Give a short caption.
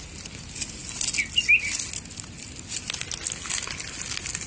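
Dry leaves and twigs crackling and rustling underfoot in irregular bursts.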